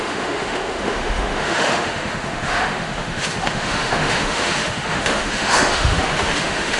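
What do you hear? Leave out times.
Water churning and splashing as a herd of water buffalo wades through a river: a steady rushing noise.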